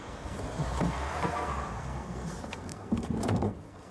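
Driver's door of a Volkswagen Polo being unlatched and opened: a cluster of clicks and knocks about three seconds in, after a stretch of rustling noise.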